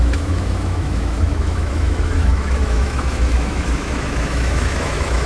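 Rain falling on a wet street, an even hiss over a constant low rumble.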